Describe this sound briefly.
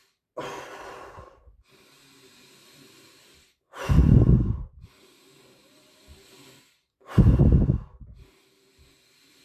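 A man doing Wim Hof method breathing.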